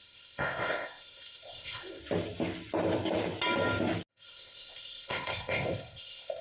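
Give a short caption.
A metal slotted ladle scrapes and clinks against a pan, stirring turmeric into chopped okra and onion frying in oil, with a steady sizzle underneath.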